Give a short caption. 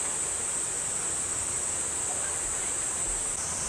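Mountain stream rushing over rocks.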